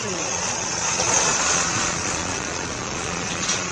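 Steady vehicle and road noise, swelling a little a second or so in as a vehicle goes by, with a man's voice briefly at the start.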